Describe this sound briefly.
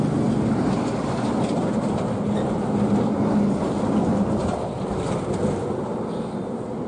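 Heavy diesel lorries passing close by on a highway one after another, engines running and tyres rumbling, swelling as each goes past.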